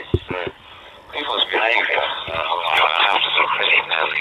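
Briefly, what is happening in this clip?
A ham operator's voice received over a D-STAR reflector and decoded by the Dude-Star software, heard from the computer's speaker.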